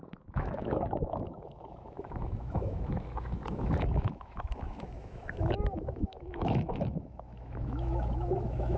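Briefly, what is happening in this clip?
A GoPro rides down a water slide with a steady rush of water and air noise.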